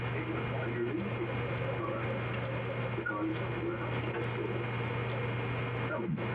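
Loud, heavily amplified recording noise: a steady low electrical hum under dense hiss, with small indistinct blips scattered through it.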